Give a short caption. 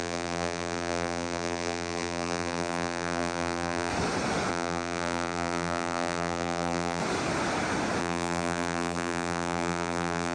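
River water rushing steadily, white water spilling over a shallow step in the riverbed.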